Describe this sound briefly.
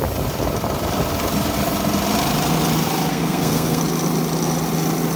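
6.5 hp single-cylinder engine of a tracked motodog-type snow tractor running under throttle as it ploughs through deep snow.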